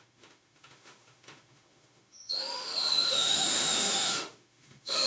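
Cordless drill with a masonry bit boring through glazed ceramic wall tile, in two runs: the first starts about two seconds in and lasts about two seconds, the second starts near the end, the motor speeding up as each run begins.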